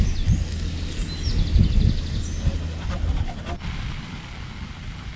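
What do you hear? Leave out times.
Pancake batter shaken hard in a plastic bottle.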